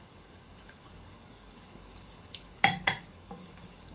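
A stemmed whisky tasting glass set down on a wooden barrel top. A small tick comes first, then two sharp knocks in quick succession about three seconds in, then a faint tick.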